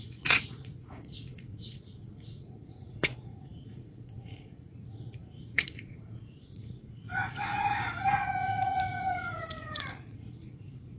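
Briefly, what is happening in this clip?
Hands handling plastic candy holders, capsules and wrapped lollipops, making many sharp clicks and taps.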